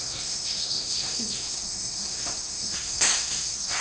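Steady high-pitched insect chorus, typical of crickets, with one brief sharp louder sound about three seconds in.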